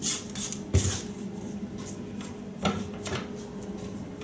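A spatula scraping creamed butter and sugar from the sides of a stainless steel stand-mixer bowl and from the flat beater. It makes several short scraping strokes in the first second and a couple more about three seconds in.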